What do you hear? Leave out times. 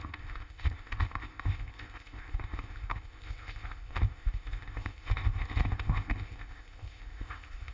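Wind buffeting the camera's microphone and the rattle of a mountain bike riding fast down a rocky trail: a steady low rumble broken by frequent sharp knocks and clatters as the bike hits rocks.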